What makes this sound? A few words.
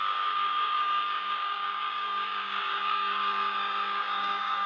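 hoist motor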